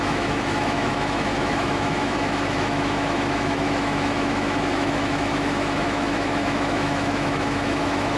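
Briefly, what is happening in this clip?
Steady machine hum with an even hiss, one low tone held constant and no change in level.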